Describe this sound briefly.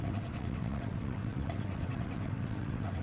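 Scratching the coating off a lottery scratch card, in short runs of quick scraping strokes, over a steady low hum.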